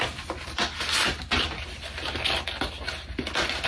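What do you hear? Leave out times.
Scattered clicks, taps and light rustling of things being handled while a replacement iPad screen is fetched, with a few dull low thumps.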